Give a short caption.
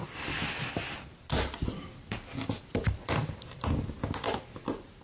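Handling noise: scattered small clicks and knocks.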